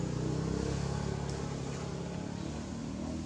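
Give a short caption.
An engine running steadily, with voices.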